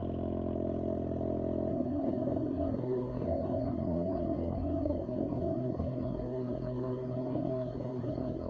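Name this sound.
car engine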